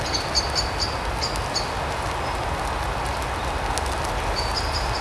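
A small songbird giving short, high chirps in two quick strings, over the steady rush of a fast-flowing river.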